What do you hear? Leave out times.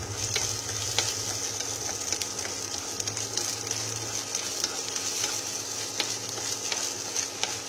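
Egg-coated rice sizzling in garlic oil in a frying pan while it is stirred and broken up with chopsticks, with frequent light clicks and scrapes of the chopsticks against the pan.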